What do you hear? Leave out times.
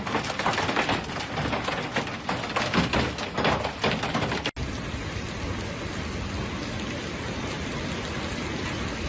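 Hailstorm.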